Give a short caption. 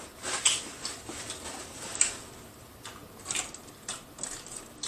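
Close-up chewing.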